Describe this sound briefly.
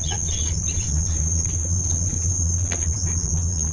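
Night chorus of crickets trilling steadily at a high pitch.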